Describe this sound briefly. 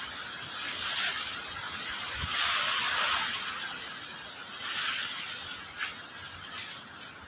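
Rustling of dry leaves and debris, with a few dull knocks, as a collapsed pole-and-tarp shelter is cleared by hand. A steady high-pitched hiss runs underneath.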